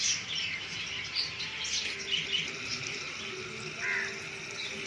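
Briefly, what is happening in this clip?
Small birds chirping and twittering over a steady high hiss.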